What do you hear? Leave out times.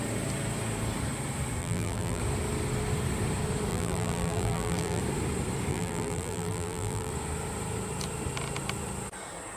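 Airbus A320-200 jet engines running as the airliner touches down and rolls out along the runway: a loud, steady rush with low engine tones.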